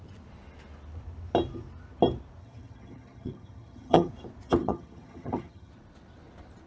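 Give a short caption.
A handful of separate sharp metal knocks and clunks.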